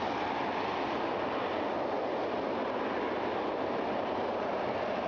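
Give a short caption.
RS-25 liquid-hydrogen/liquid-oxygen rocket engine firing on a test stand during a hot-fire test: a steady, unbroken rush of noise.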